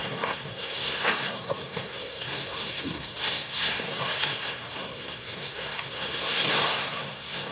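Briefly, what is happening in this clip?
Soapy sponges squeezed and worked in a basin of thick suds: wet squelching.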